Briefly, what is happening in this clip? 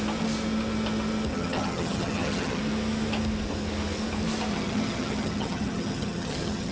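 Steady diesel engine hum from a Tigercat knuckleboom log loader at work, with a few faint knocks now and then.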